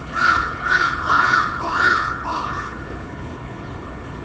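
Crow cawing: a rapid series of about six harsh caws that stops a little past halfway.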